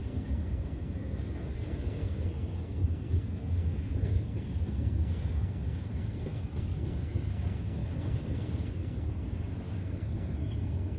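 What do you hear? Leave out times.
A train rolling past on the main line.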